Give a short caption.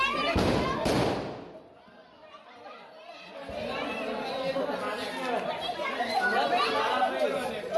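Children's excited high voices.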